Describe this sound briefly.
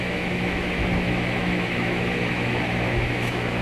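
Steady electrical mains hum with a layer of hiss.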